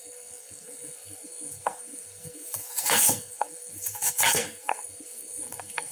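Kitchen knife chopping through stacked carrot slices onto a wooden cutting board: two loud crunching cuts just over a second apart in the middle, with a few lighter taps around them.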